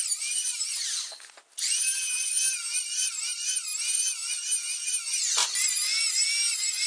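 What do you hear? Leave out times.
Handheld electric planer running, a loud high whine whose pitch wavers as it cuts along a sassafras paddle shaft, stopping and starting again several times. Before it starts there are a few light knocks and clicks.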